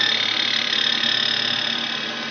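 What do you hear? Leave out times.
Metal lathe running with a small abrasive grinding wheel spinning in its chuck: a steady high whine.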